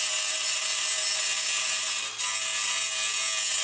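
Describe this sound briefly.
Makita cordless angle grinder grinding steel angle held in a vise, in three long passes with the motor running freer and quieter between them.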